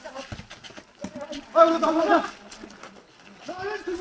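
A spectator's loud laugh: one held, pitched vocal call of about half a second, a little under two seconds in, with a few dull thumps before it and another voice starting up near the end.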